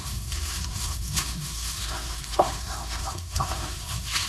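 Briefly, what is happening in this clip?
A plastic-bag-covered hand mixing and squeezing damp golgappa dough in a cut-glass bowl as water is added, with a few sharp clicks against the glass. A steady low hum runs underneath.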